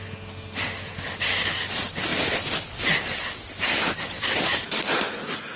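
A person breathing hard and fast, close to the microphone: a string of uneven, hissing breaths.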